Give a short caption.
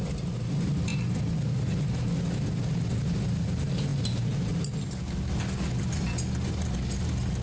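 A machine running with a steady low drone, with a few faint light clicks over it.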